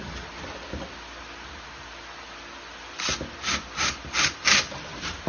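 Cordless drill boring a pilot hole through clamped cedar fence-picket strips, run in a quick series of short rasping bursts about three a second, after a few light knocks as the wood and bolt are handled.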